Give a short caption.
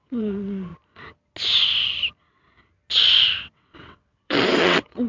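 A child making truck noises with the mouth: short spurts of voiced engine sounds with dropping pitch, hissing bursts and a run of quick clicks, broken by short gaps.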